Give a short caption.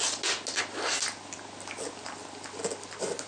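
A cat pawing and nosing at a shoelace on a laminate floor: scattered light clicks and taps.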